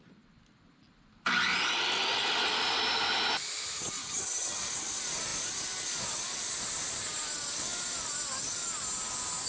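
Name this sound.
circular saw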